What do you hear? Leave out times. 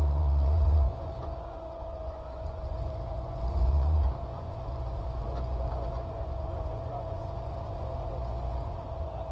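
Off-road rock crawler's engine running at low revs, with repeated surges of throttle as it crawls over rock ledges. A thin steady whine runs under it for much of the time.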